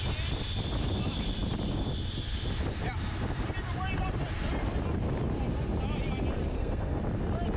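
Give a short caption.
Boat engine running under way, with steady wind and water rush.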